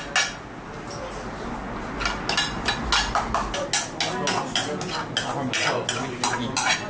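Steel ladle clinking and scraping against a stainless-steel bowl as food is scooped out and served. There are a couple of clinks at first, a quieter pause of over a second, then a rapid run of sharp metal clinks.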